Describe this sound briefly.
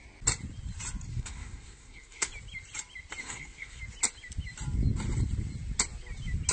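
Sharp, irregular clicks and knocks outdoors.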